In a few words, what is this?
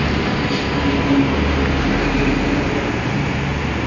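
traffic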